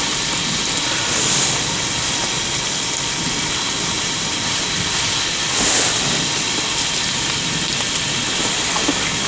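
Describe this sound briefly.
An Esbit solid-fuel tablet burning in a small stove under a pot of water: a quiet, steady hiss with a few short clicks scattered through.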